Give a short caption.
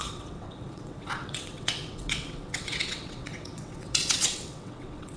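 Cooked crab shell being cracked and picked apart by hand, with a little mouth noise from eating: a scatter of short sharp cracks and clicks.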